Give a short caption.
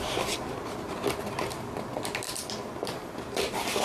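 Cardboard box being opened by hand: flaps pulled open and a folded cardboard insert unfolded, with irregular scrapes, rubs and sharp clicks throughout.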